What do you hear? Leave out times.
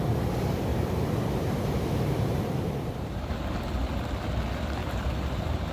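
Steady rush of fast-flowing floodwater in a swollen river, with a deep, rumbling body to the noise.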